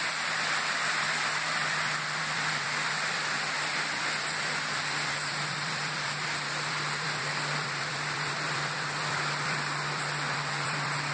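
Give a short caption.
Rainforest mountain stream rushing over rocks in small cascades: a steady, even rush of water.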